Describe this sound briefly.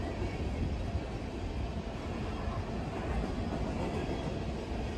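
Freight train of open-top coal cars rolling past: a steady rumble and clatter of steel wheels running over the rails.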